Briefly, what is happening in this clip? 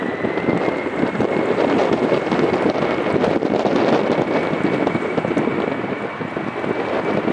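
Jet airliner engines running on the runway.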